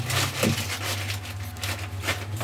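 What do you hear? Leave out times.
Pencil scratching and tapping over paper while sketching quick outlines.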